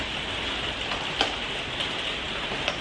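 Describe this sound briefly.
Small cardboard gift boxes and a sweet wrapper being handled and folded: scattered light clicks and crinkles over a steady hiss.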